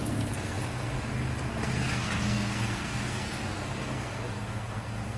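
Steady low engine-like rumble, as of a motor vehicle running close by. Just before the end a short pitched sound slides up and down, then everything cuts off suddenly.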